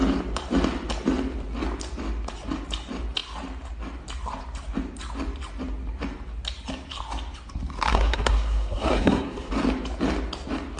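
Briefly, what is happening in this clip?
Biting into and chewing blocks of coloured frozen ice: a dense, continuous run of crunches close to the mouth.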